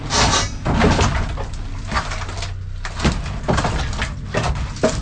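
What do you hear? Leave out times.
Dry firewood logs knocking and clattering against one another as they are pulled from a woodpile: an irregular run of wooden knocks with a few louder clunks.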